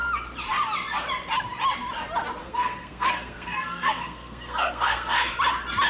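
Several dogs barking and yelping in kennels: a faint chorus of short, high calls, several a second.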